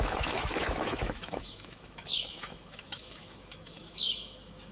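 Clatter of horse hooves and many running feet that stops about one and a half seconds in. After it comes a quiet background with two short bird chirps.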